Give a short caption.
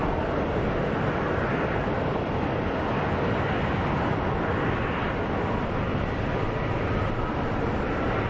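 Steady jet noise from airliners' engines on the runway, with a faint high whine.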